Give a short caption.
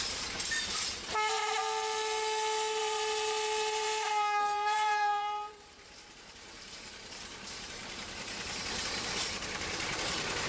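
Horn of a CFR Class 60 (Electroputere LDE 2100) diesel-electric locomotive sounding a single steady note with its overtones.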